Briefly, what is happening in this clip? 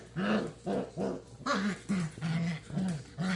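Five- to six-week-old puppies play-fighting, with a quick run of about ten short growling yaps.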